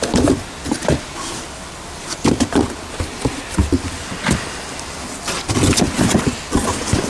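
A cardboard box of stemmed glass sundae dishes being handled: a glass is set back into its divider and the cardboard flaps are folded shut, giving scattered light knocks, taps and clinks.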